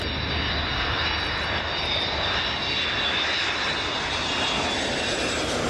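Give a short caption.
Boeing KC-135R Stratotanker's four CFM F108 turbofan engines on landing approach: a steady jet rumble with a high fan whine, growing louder as the aircraft comes closer.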